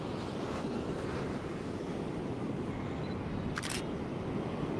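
A DSLR camera shutter clicking twice, about a second and a half apart, over a steady wash of surf.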